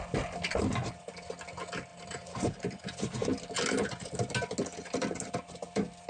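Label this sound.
power screwdriver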